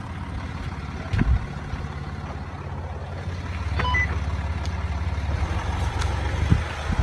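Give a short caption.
Land Rover Discovery 4 engine running at low revs as the vehicle crawls through a deep rut.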